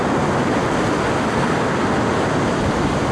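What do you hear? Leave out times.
Ocean surf breaking and washing across a flat rock shelf: a steady, even rush of water.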